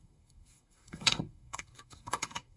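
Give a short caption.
Hands handling a 3D-printed plastic rekeying kit and the metal Altoids tin it packs into: scattered clicks, taps and scrapes as the plastic trays are lifted out and set down.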